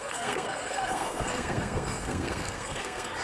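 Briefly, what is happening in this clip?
Small electric motors and gear drives of 1/10-scale RC rock crawlers whining, rising and falling in pitch with the throttle as the trucks climb a steep rock face.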